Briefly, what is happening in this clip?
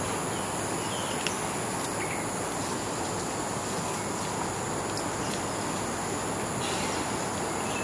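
Outdoor ambience: a steady high-pitched insect drone over an even background hiss.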